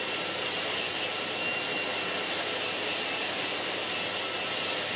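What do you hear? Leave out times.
Vacuum cleaner running steadily for dust extraction, together with a small handheld belt sander at slow speed grinding wood with an 80-grit belt.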